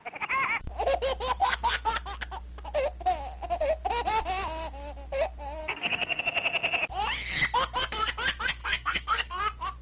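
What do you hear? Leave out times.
A run of recorded laughter clips spliced one after another, several different voices laughing in quick bursts.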